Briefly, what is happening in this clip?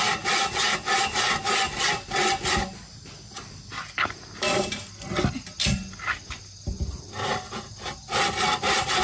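Hand bow saw cutting through a green log in rapid back-and-forth strokes, the blade ringing under each stroke.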